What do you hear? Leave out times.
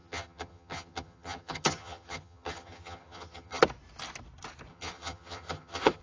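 Socket ratchet on a long extension clicking in short back-and-forth strokes while it loosens a 13 mm grab-handle mounting bolt, with sharper metallic clicks and knocks among them. The clicks are irregular.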